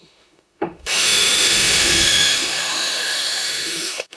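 Power drill boring into wood. It spins up about a second in, runs steadily for about three seconds, stops, and starts again near the end. The first run is with the bit turning in reverse to avoid tear-out.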